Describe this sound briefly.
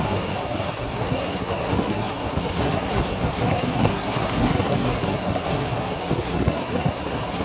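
Maxi-scooter riding at about 46 km/h in town: a steady engine drone under wind rushing across the microphone, with road noise.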